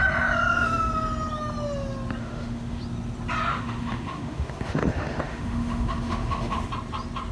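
A bird calling: one long call that falls slowly in pitch over about three seconds, a couple of shorter calls, then a run of short quick notes near the end.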